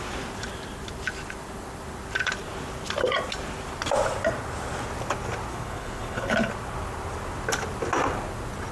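Plastic clicks and snaps of ignition coil connectors being unclipped and coil packs pulled off a BMW E46's inline-six: a scattered series of sharp ticks, some in quick pairs.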